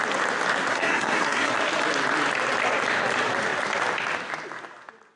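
Audience applauding, a dense patter of many hands clapping that fades out about four seconds in and stops just after five.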